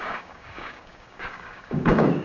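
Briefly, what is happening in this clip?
An aluminium canoe being launched and paddled on still water: several hollow knocks on the metal hull, between stretches of paddle strokes splashing and dripping.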